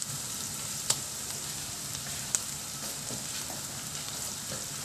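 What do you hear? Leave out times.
Chopped onion and rice sizzling in oil in a nonstick pan while being stirred with a wooden spatula, a steady hiss with scattered light taps.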